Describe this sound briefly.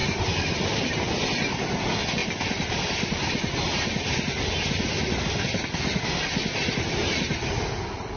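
Passenger train hauled by an Indian Railways electric locomotive passing close by at speed.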